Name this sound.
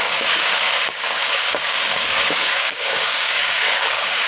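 frying food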